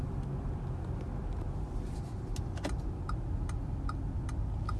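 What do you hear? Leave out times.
Cabin noise of a 2020 VW Touareg on the move: a steady low road and engine rumble.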